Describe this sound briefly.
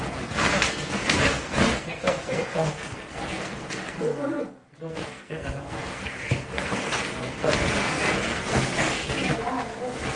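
People talking in a small room, with rustling and bumps as large woven plastic storage bags are moved and lifted.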